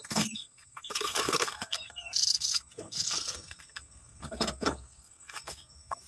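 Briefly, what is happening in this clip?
Cut branches and logs knocking and clattering as they are handled, dropped on a woodpile and moved with a steel wheelbarrow: a string of separate knocks.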